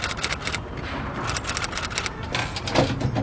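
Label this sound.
keyboard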